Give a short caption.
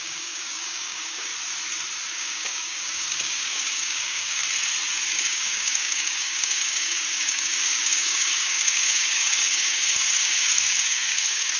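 Running noise of a TOMIX N-scale model train passing on the track.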